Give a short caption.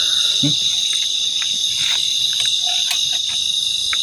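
Steady high-pitched chorus of night insects.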